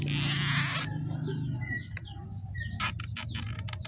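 Cable tie being pulled tight around a grafted cutting: a zipping rasp lasting just under a second near the start, then a quick run of sharp clicks about three seconds in. Insects drone and birds chirp throughout.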